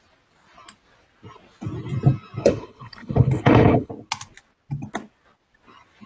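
Computer keyboard typing: scattered key clicks, busiest from about one and a half to five seconds in, heard through a video-call microphone, with one louder muffled bump about three and a half seconds in.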